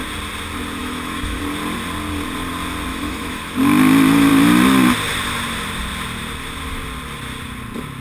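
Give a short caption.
Dirt bike engine running and revving up and down as it is ridden over a rough forest track, heard from the rider's helmet.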